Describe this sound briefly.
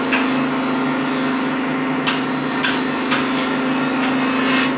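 Furniture-workshop noise: a machine hums steadily throughout.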